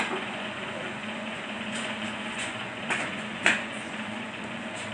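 A few short metallic clicks and knocks from a socket wrench and pulley-holding tool working on the drive pulley nut of a Yamaha Mio Sporty's CVT as it is tightened, over a faint steady hum.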